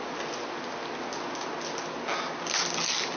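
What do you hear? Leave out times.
CD packaging being handled.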